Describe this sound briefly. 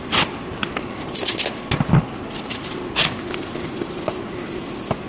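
Hand wire brush scrubbing a small aluminum part.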